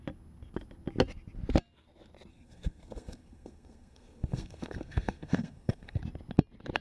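Irregular plastic clicks, knocks and rubbing from a GoPro being handled in and around its clear plastic waterproof housing, picked up by the camera's own microphone. There is a cluster about one and a half seconds in, then a dense run of clicks from about four and a half seconds in to near the end.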